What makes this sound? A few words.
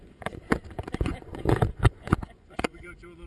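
camera handling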